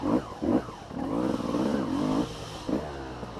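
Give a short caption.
Dirt bike engine revving up and down as the rider works the throttle over rough trail.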